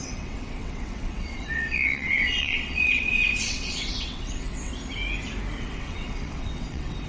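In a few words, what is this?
bird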